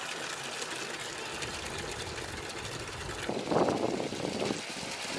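Water running from an outdoor tap into a plastic bucket, a steady rushing hiss that turns louder and fuller about two-thirds of the way in.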